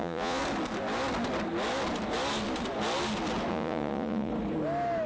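McLaren engine revving through a top-mounted straight-pipe exhaust: repeated quick blips rising and falling in pitch, with sharp pops mixed in. Near the end the revs fall away in one long drop.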